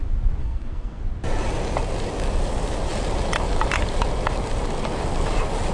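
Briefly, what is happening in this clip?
Chopped onions frying in a pan on a camping stove.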